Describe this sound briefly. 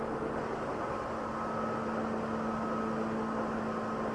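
Tokyu 8500-series electric train running at speed: the steady hum of its traction motors and gearing over wheel-and-rail rumble.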